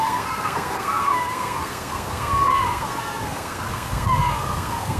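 A large flock of gulls calling over the river: many overlapping cries at once. A low rumble underneath swells near the end.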